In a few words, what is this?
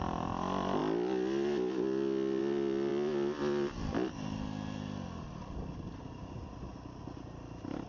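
dirt bike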